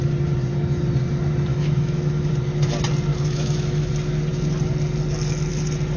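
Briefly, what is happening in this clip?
Airliner cabin noise while taxiing: a steady engine and air-system hum with a low droning tone, and now and then light rattles from the cabin.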